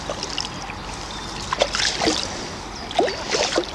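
Light, irregular splashing of shallow river water, a few small splashes bunched in the middle and later part, as a small carp is let go back into the river.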